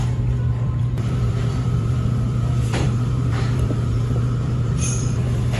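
Steady low hum of room ambience, with a few faint clicks of a metal spoon against a dessert dish.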